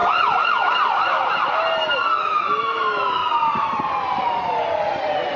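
Vehicle siren: a quick warbling yelp for about a second, then one long wail that slides steadily down in pitch.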